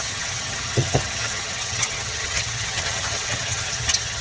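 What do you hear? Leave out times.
Turkey and vegetable skillet sizzling steadily in a frying pan on the stove.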